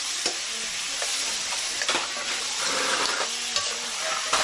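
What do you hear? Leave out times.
Food sizzling as it fries in a metal kadai, with a metal ladle stirring and scraping against the pan in scattered clicks and knocks.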